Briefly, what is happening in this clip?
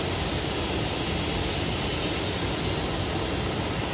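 Forest waterfall: a steady, even rush of falling water.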